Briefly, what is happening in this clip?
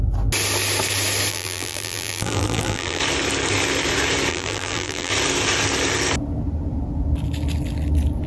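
Kitchen food preparation: a knife cutting a red pepper on a plastic chopping board, with a couple of sharp knocks.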